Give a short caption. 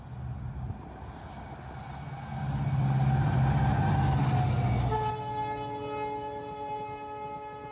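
A WDG4 diesel locomotive, with its EMD two-stroke engine, passes at speed hauling an express.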